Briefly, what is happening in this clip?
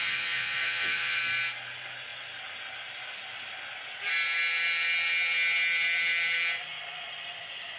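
Horn of a sound-equipped model diesel locomotive, played through its small onboard speaker.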